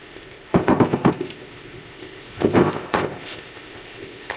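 Railway compartment door being opened: a quick burst of clicks and rattling about a second in, then a heavier knock a couple of seconds later and a single click near the end.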